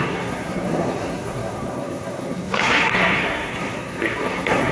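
A carom billiards shot: sharp clicks of cue and ivory-hard balls striking, two close together about two and a half seconds in, then two more single clicks over the next two seconds, against faint background chatter in a large hall.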